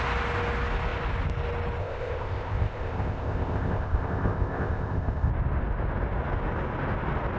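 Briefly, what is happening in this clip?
Airbus A380 jet noise, loud and steady, as the four-engined airliner lands and rolls out on the runway close by. A deep rumble runs underneath.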